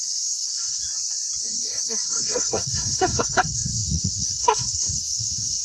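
Steady, high-pitched chorus of insects in the grass. From about two and a half seconds in, a low rumble of wind on the microphone joins it, along with short bursts of laughter.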